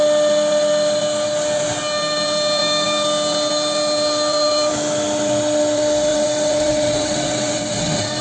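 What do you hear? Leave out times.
CNC router spindle running with a small carving bit cutting a relief design into a wooden board: a steady high whine over the noise of the cut.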